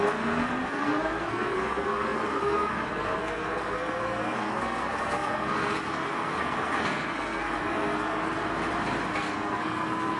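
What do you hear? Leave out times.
On-board running sound of a Mitsubishi Fuso Rosa diesel minibus.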